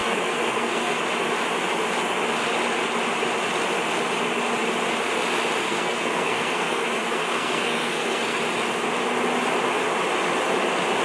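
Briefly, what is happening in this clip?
Steady loud roar of fire apparatus engines and pumps running at a working fire, mixed with the rush of hose streams.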